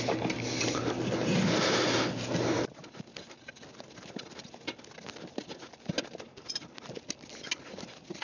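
Rubber inner tube being stretched and worked by hand around a steel garden tractor rim inside the tire: rubbing and scuffing over a steady low hum, which stops suddenly about two and a half seconds in. After that come scattered light taps and clicks of hands and rubber against the rim and tire.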